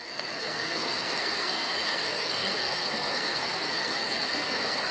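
Insect chorus: a steady high-pitched trill, with a faster pulsing chirp above it about five times a second, fading in over the first second.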